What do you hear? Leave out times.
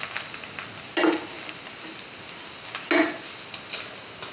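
Bread sandwich frying in oil in a pan.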